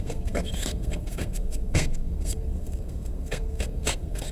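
A tarot deck being shuffled by hand: a quick, irregular run of card clicks and flicks.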